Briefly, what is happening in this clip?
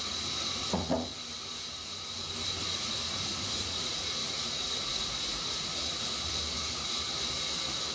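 Large vertical band saw running with a steady high-pitched whine and hiss as it cuts mango-wood slabs.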